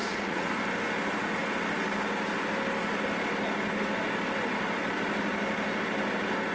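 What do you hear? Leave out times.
CNC roll-turning lathe cutting a large metal roll.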